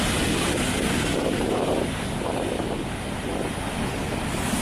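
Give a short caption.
Ocean surf breaking and washing over a rocky shore, swelling louder a few times with each set of waves, with wind buffeting the microphone.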